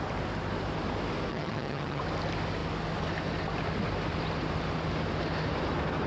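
Steady wind noise on the microphone mixed with surf and running water at the beach, with a steady low hum underneath; it grows a little louder near the end.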